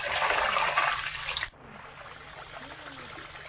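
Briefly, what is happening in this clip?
Liquid pouring and trickling back into a large open vat of frothy candy liquid, with a steady splashing, crackly trickle.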